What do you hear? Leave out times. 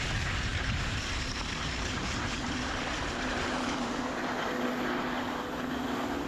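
Steady rushing noise with a heavy low rumble, typical of wind buffeting the microphone while skiing downhill.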